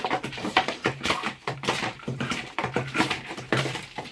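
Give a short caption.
Rapid, irregular scraping and knocking of a smouldering wooden stick worked up and down inside a hollow dried gourd, lining its inner wall with charcoal to prepare it for fermented milk.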